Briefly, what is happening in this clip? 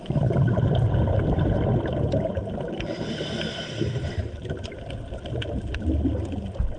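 Diver breathing through a scuba regulator underwater.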